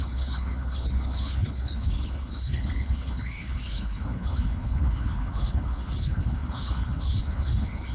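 Small birds chirping and calling over and over, short high notes scattered throughout, over a low steady rumble.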